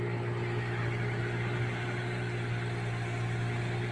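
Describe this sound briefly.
A boat's engine running steadily while under way, a constant low drone with a steady whine above it.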